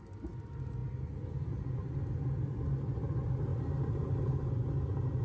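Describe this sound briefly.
Gas furnace firing with its row of burners lit: a steady roar from the flames and the draft inducer motor.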